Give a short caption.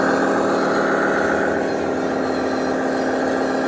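A radio-controlled model dump truck running with a steady engine-like drone whose pitch drifts slowly up and down.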